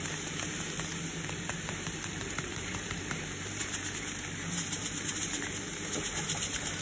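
An omelette frying in a pan: a steady sizzle with scattered crackling pops, and a cluster of quicker ticks about halfway through.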